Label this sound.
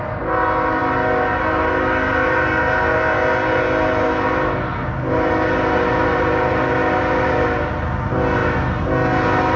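train horn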